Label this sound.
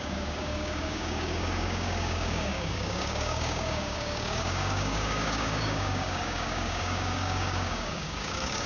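forklift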